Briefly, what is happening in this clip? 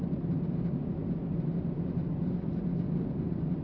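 Steady cabin noise of a Boeing 747-8 in cruise flight: an even, deep hum of the engines and the rushing air outside, unchanging throughout.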